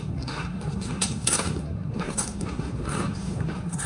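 Doritos tortilla chips crunching, a scattering of faint, crisp crackles as the chips are chewed and picked from the bowl, over a low steady hum.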